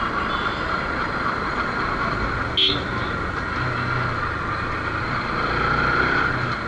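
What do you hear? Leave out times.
Bajaj Pulsar 200 NS single-cylinder engine running steadily under way, mixed with wind noise at a helmet-mounted camera.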